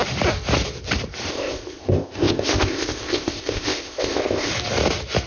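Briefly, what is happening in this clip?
Hands squeezing and rubbing squishy toys, a plush-covered one and a foam one: soft fabric rustling and scratching with irregular small taps and clicks.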